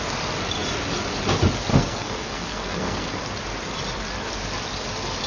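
Breaded chicken pieces deep-frying in a wok of hot oil, sizzling steadily in the first, part-cooking fry. Two brief louder sounds come about one and one and a half seconds in.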